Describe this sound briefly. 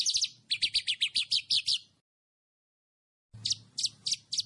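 Caged songbird singing in rolling trills.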